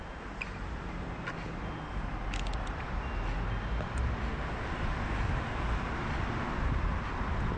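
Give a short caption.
Rumbling road noise of an electric scooter rolling over cobblestone paving, with a few sharp rattles and city traffic behind.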